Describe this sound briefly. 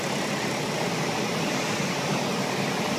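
Piper Cherokee 180's four-cylinder Lycoming engine and propeller running steadily during the landing, heard inside the cockpit along with the rush of air.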